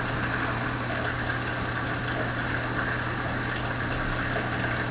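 Steady hiss with a low hum under it, the constant background noise of the room and recording. There is one faint click near the end.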